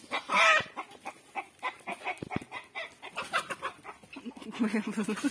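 Domestic chickens clucking, with a louder squawk about half a second in and a quick run of low clucks near the end.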